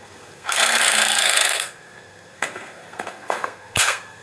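Battery-powered plastic toy submachine gun firing: a rapid mechanical rattle lasting about a second. This is followed by a few light plastic clicks and knocks from toys being handled, with one sharp knock near the end.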